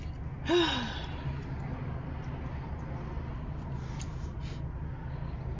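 A woman sighs once, about half a second in: a short breathy exhale that falls in pitch. A steady low hum from inside the car runs underneath.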